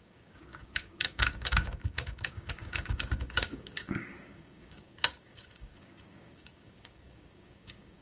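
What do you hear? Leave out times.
A steel lock pick clicking and scraping against the pins inside an old Eagle mailbox lock's cylinder, held under a tension wrench.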